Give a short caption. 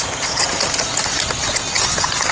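Cardboard inner packaging of a headphone box being unfolded by hand: scattered light crinkles and taps of card.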